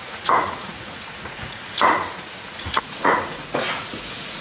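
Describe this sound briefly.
Cleaver chopping raw potatoes into chunks on a wooden chopping board.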